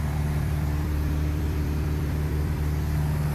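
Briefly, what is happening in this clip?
Piper PA-28's piston engine and propeller droning steadily in flight, heard from inside the cockpit.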